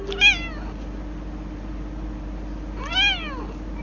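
Ginger tabby cat meowing twice, a short meow about half a second in and a longer one about three seconds in, each rising and then falling in pitch, over a steady low hum.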